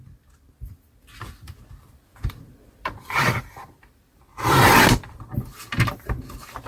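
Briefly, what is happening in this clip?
Desk handling of paper and plastic.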